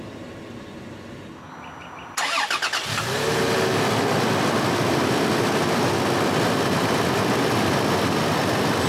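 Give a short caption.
A few chime beeps and the click of a key in the ignition.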